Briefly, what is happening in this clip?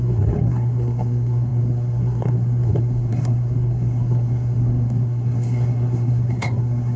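A steady low hum runs throughout, under scattered short clicks and scrapes of hands working the plastic harness clip and wiring connectors of a car's under-seat amplifier.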